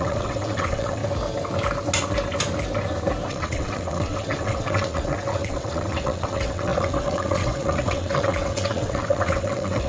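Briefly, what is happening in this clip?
A pot boiling on the stove, a steady bubbling hiss, with scattered sharp clinks of utensils against dishes.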